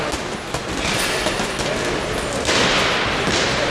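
Boxing sparring: scattered short thuds and smacks of gloved punches, with two longer swishing bursts of noise over the busy background of a boxing gym.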